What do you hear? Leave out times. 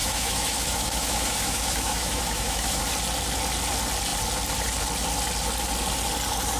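Whole tilapia deep-frying in hot oil in a pan.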